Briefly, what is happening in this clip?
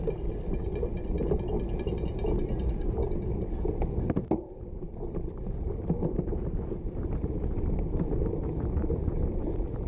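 Cyclocross bike ridden fast over a bumpy grass course, picked up by an action camera riding along: a loud, steady rumble of tyres and wind, with scattered knocks and rattles from bumps.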